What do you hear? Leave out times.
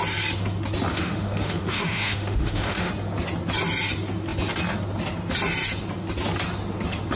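Automatic paper-tube can seaming machine and its conveyor running.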